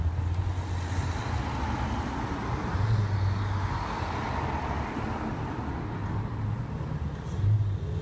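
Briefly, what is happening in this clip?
Ferrari 488 twin-turbo V8 engines running at low speed in slow town traffic, a steady low rumble.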